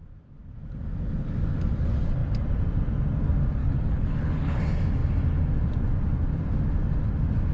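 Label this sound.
vehicle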